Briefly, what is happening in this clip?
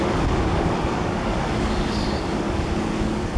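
Steady wind rushing and buffeting the microphone, with a hiss like surf. Faint, short high chirps come a few times.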